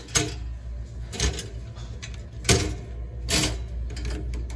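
Slices of bread dropped into a four-slot stainless steel toaster and its levers pushed down: about four light knocks and clicks, the loudest a little past the middle, over a low steady hum.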